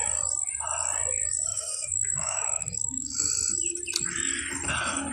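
Birds chirping over and over, with a steady high-pitched whine throughout; a low droning tone joins about three seconds in.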